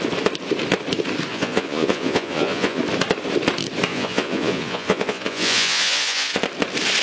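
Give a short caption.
Espada palm display box, a compound firework cake, firing continuously: a dense stream of launch thumps, bursts and crackling.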